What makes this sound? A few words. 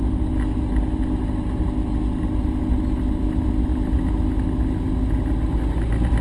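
aircraft engine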